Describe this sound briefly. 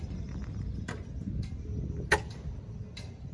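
PCC electric streetcar rolling past on curving track with a steady low rumble. Sharp clacks come as its wheels cross rail joints and switches.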